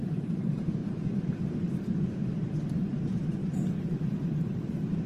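Cabin noise aboard an Airbus A380 as it rolls along the runway: a steady low rumble from its four engines and the ground roll.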